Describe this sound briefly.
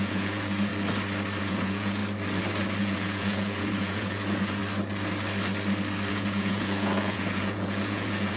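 Louet Drum Carder Electric XL running with a steady low motor hum as its drums turn, carding wool fed in by hand.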